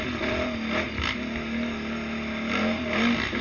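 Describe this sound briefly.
Utility ATV engine revving up and down over and over as the throttle is worked through a race course, heard close from the machine itself.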